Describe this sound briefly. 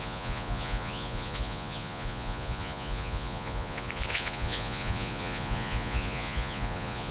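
An insect calling with a steady, high, fast-pulsing buzz.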